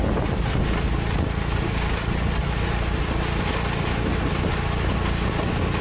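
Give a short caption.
Small motorbike engine running steadily under way, with road and wind noise on the microphone.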